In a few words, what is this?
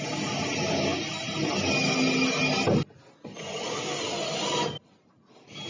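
drill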